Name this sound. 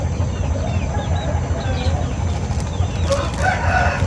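plastic sheet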